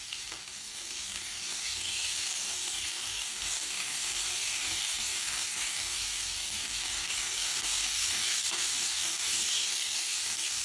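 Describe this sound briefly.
Chopped bok choy sizzling in a hot frying pan.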